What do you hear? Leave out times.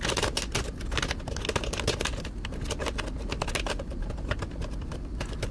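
Quick, irregular plastic clicks and rattles as cables and connectors are handled and pushed into place in a PC case's front panel.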